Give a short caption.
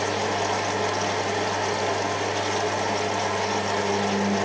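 Hoover Optima OPH714D front-loading washing machine tumbling a wet load of towels in its rinse: a steady motor hum with water sloshing in the drum.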